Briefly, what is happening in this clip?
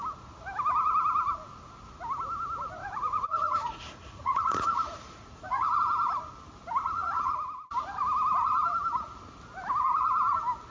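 Common loon tremolo calls.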